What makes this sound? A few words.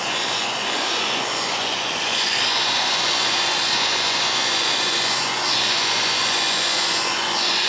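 hair clippers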